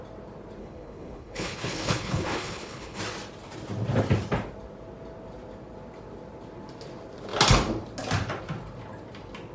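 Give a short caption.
Off-camera handling noises.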